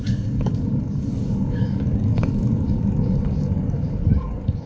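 Wind buffeting the microphone of a hand-held 360 camera as the bicycle rides along, a low, uneven noise, with a few light clicks and a brief louder knock about four seconds in.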